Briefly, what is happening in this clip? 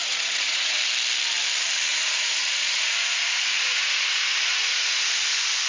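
Multi-engine modified pulling tractor's supercharged engines running at full throttle under load down the pull track, loud and steady with a wavering pitch.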